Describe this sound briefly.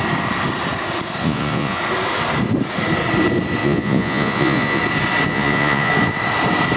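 Jet engines of a Jet2 Boeing 757-200 running at taxi power as the airliner taxis, a steady rush with a constant high whine.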